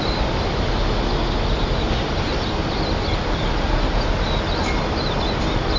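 Harbour ambience: a steady low rumble and hiss, with a few faint, short, high bird chirps scattered through, most of them in the second half.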